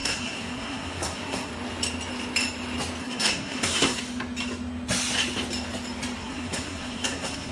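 Automatic liquid filling and capping machine running: a steady motor hum under irregular clicks and clinks from its mechanism and the glass bottles on its conveyor.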